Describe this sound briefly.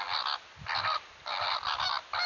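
A flock of greater flamingos honking continuously, many goose-like calls overlapping, with brief lulls: the calling that goes with their group courtship display.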